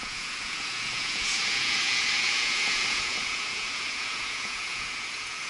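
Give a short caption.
City street traffic heard from a moving bicycle.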